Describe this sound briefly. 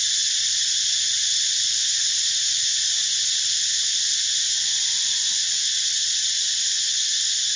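A steady, high-pitched chorus of insects droning in the trees.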